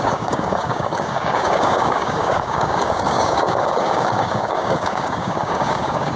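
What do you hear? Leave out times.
Steady crackling, hissing noise of tyres rolling over a dirt fire road.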